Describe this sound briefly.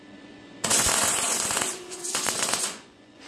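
Electric arc welding crackling as a steel exhaust bracket is welded onto a frame brace. A brief burst comes first.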